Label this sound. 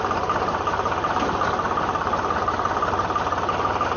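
tractor engine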